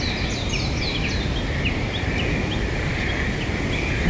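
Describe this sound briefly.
A chorus of birds chirping and twittering in quick, high, overlapping calls that come and go in clusters, over a steady background noise.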